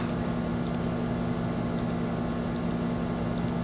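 Computer mouse clicking about five times, roughly once a second, each click a quick double tick, over a steady low hum.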